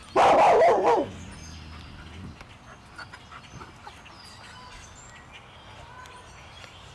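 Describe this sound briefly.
Wolves calling for their food.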